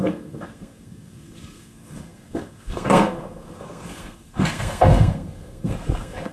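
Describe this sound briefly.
Household knocks and thumps.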